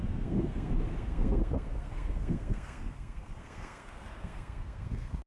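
Strong wind buffeting the microphone in gusts over the rush of breaking waves, the gusts loudest about a second in.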